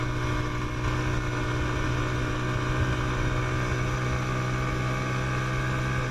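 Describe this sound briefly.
Quad bike engine running under way, heard from the rider's seat: its pitch climbs and settles in several steps as it picks up speed.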